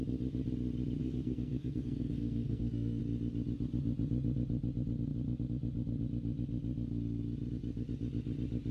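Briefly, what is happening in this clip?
Kawasaki Z900's inline-four with an SC Project exhaust, cold-started.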